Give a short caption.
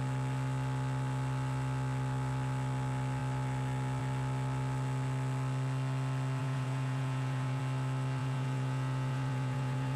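Small amphibious aircraft's engine running steadily at low power while it taxis slowly on the water. The sound is loud, with an even drone that holds one pitch throughout.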